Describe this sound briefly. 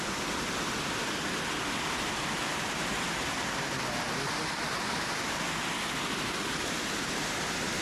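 Waterfall: river water rushing over a rocky lip and dropping into a gorge, a steady, even rushing noise at close range.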